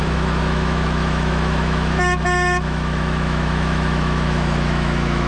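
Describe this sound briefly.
John Deere riding lawn mower engine running steadily.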